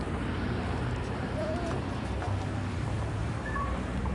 LA BAIGNOIRE DES AGITÉS/Radio cops at the corner - LA BAIGNOIRE DES AGITÉS/Radio cops at the corner Aleppo syria